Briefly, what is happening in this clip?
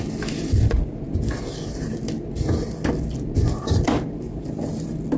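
Silicone spatula scraping a thick creamed shortening-and-sugar mixture off a mixer's wire whisk and the side of a stainless steel bowl: soft squishing and scraping with scattered light taps and clicks.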